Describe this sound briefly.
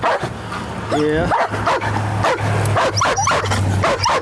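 Police K9 drug dog barking, yipping and whining excitedly in rapid short cries.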